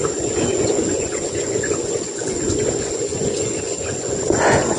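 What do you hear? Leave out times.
Flowing water of a small creek trickling steadily.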